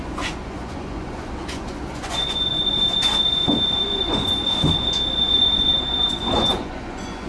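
Tram door warning signal: a single steady high tone, starting about two and a half seconds in and held for roughly four seconds before it cuts off. A few knocks of the doors moving and shutting sound during it.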